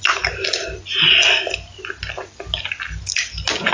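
Close-miked chewing of a mouthful of soft edible clay paste: wet, sticky mouth sounds with sharp clicks and smacks, and a short hiss about a second in.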